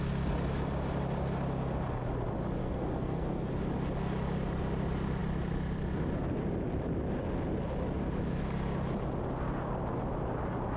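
Small rented motorbike's engine running steadily at cruising speed, with wind and road noise rushing over the microphone.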